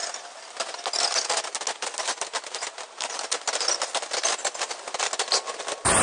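Irregular small clicks and rustles of a dome tent being pitched by hand, with footsteps on a dirt path. About five and a half seconds in, the sound jumps abruptly to a loud steady hiss with a low hum.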